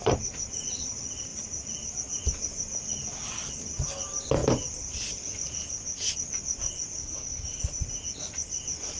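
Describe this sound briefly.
Crickets chirring steadily in the background.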